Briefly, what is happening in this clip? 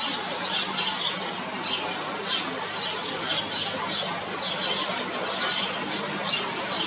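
Small birds chirping: many short, high chirps, irregular and overlapping, over a faint steady background noise.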